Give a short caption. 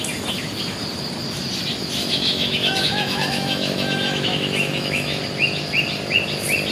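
Countryside ambience: a steady high insect buzz.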